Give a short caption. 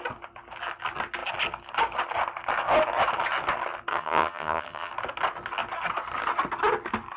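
Latex modelling balloon being handled and twisted close to the microphone: a dense, irregular run of short rubbery clicks and rubs.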